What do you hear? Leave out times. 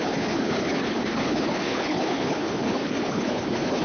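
Steady rush of falling water from a lit canal-bridge waterfall, an even hiss with no change in level.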